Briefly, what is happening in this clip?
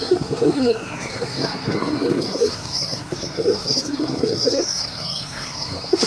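Domestic pigeons cooing, many low coos overlapping one after another, over a continuous high twittering chirp.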